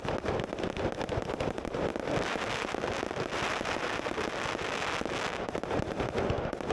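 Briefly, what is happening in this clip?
Aerial fireworks display.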